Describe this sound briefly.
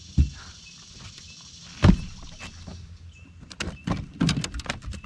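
Irregular knocks and thumps on a bass boat's deck, loud and close, as the angler moves about and handles his catch.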